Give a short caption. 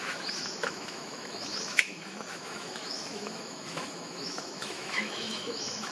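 Insects chirping steadily.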